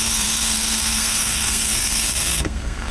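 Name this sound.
spray gun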